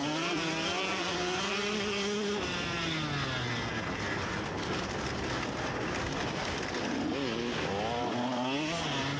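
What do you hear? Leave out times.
KTM SX150 single-cylinder two-stroke motocross engine under hard throttle, its pitch wavering and climbing.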